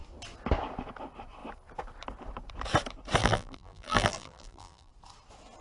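Airsoft gunfire: four short bursts, the loudest three between about two and a half and four seconds in.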